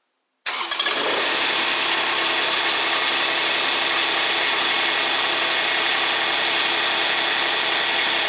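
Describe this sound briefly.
Kubota RTV-X1100C's three-cylinder diesel engine cold-starting.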